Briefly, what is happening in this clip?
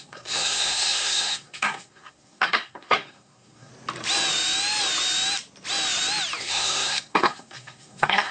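Cordless drill boring confirmat screw holes into the edges of 18 mm melamine chipboard panels through a drilling jig.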